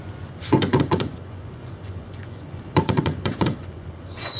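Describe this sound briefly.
German Shepherd puppies playing together: scattered small whimpers and yips, with bursts of scuffling on crumpled paper bedding and thunks against the plastic pen.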